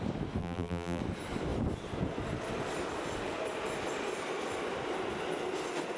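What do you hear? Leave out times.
R143 subway train pulling into an underground station: heavy rumble and wheel clatter as it comes in.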